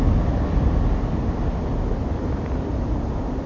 Berlin: Vermessungspunkt Friedelstraße / Maybachufer - Klangvermessung Kreuzkölln ::: 16.12.2010 ::: 01:27
Berlin, Germany, 16 December 2010